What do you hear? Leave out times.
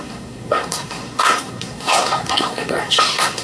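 Small makeup items clicking and clattering as they are rummaged through.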